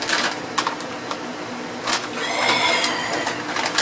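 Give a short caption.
Plastic snack packaging crinkling in the hands.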